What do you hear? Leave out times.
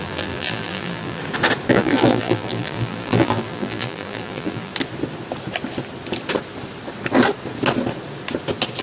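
Scattered light clicks, taps and scrapes of an acrylic robot chassis and its small parts being handled by hand while a caster wheel bracket is fitted, with a few small clusters of knocks.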